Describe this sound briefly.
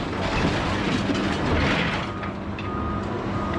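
An engine running steadily while scrap metal clanks and knocks as pieces drop into the truck bed, with the steady beeping of a reversing alarm behind it.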